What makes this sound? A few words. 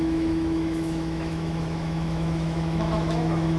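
machine hum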